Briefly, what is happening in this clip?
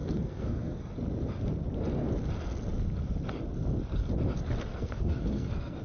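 Wind buffeting the microphone of a camera on a moving mountain bike, over the rumble of knobby tyres rolling down a dirt trail, with occasional knocks and rattles from the bike over bumps.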